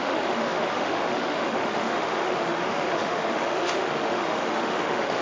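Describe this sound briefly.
Veneer dryer line and its automatic feeder running.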